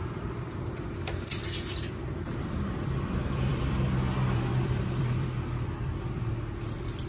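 A steady low mechanical hum, like a motor running, with short runs of light clicks about a second in and again near the end.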